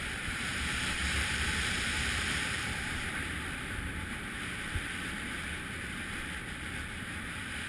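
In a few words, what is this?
skis on snow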